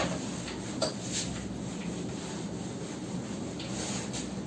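Marker writing being wiped off a whiteboard: faint rubbing strokes, with a short sharp knock just after the start and a lighter one about a second in.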